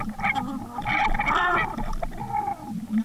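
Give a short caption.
Underwater sound picked up by a camera on the fishing line.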